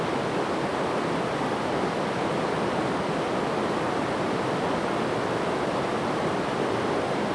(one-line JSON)
{"title": "桃米橋, 桃米里 Puli Township - Next to the river bank", "date": "2016-03-25 13:05:00", "description": "Sound streams, Traffic Sound\nZoom H2n MS+XY", "latitude": "23.94", "longitude": "120.93", "altitude": "468", "timezone": "Asia/Taipei"}